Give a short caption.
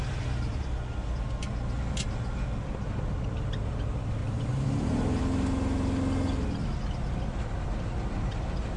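Vortec engine of a custom Jeep-bodied truck on a 3500 chassis, heard from inside the cab while driving.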